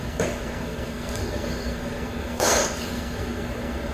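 Scissors cutting into the packing of a cardboard shipping box: a faint click about half a second in, then one loud, sharp snap a little past halfway.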